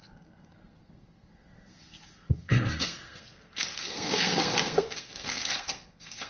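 Handling noise at a small fire in a foil-lined bowl: a sudden knock about two and a half seconds in, as the metal blade is lifted out of the bowl, then about two seconds of rustling and crackling.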